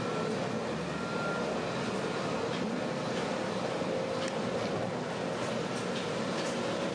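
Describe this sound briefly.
Cabin noise of a Sydney Trains M-set (Millennium) electric train under way: a steady rumble of wheels on rail with the whine of the traction inverters and motors.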